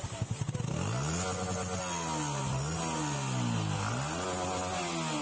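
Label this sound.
motorcycle engine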